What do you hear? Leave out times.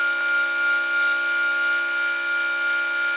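Variable-speed mini wood lathe running at about 4,000 RPM: a steady high whine of several held tones from its motor and spindle.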